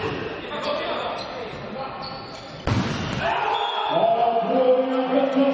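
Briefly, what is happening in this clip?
Volleyball match sounds in a sports hall: the ball is struck hard several times on serves, spikes and blocks, each a sharp slap.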